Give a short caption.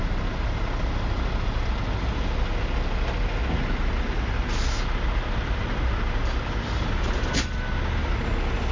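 Heavy dump trucks' diesel engines running under a constant roar of gusty wind on the microphone.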